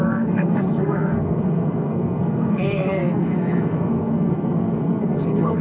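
Steady road and engine noise inside a moving car's cabin, with a few short snatches of a woman's voice.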